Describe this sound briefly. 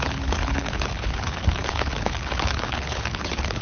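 Steady rain falling on pavement and station roofing, with scattered drop taps over a low rumble.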